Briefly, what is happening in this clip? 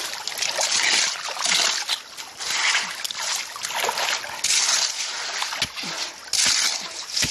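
Wet mud and water being dug and scooped by hand and with a stick in a shallow stream.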